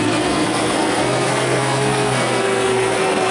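Isuzu truck's diesel engine running steadily, a constant drone whose pitch wavers slowly.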